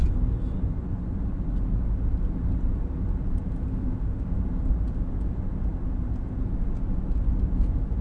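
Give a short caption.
Car cabin ambience while driving with the windows closed: a steady low rumble of engine and tyres on the road.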